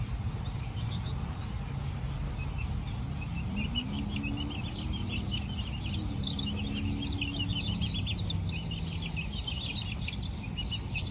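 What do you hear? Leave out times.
Crickets trilling steadily in the night, mixed with many short peeps from a group of young chicks, over a low rumble.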